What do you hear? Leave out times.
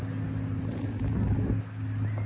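A boat engine running with a steady low hum, with wind rumbling on the microphone.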